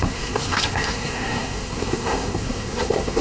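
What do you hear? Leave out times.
Sheets of paper being handled and laid down on a workbench: a few light knocks and soft rustles.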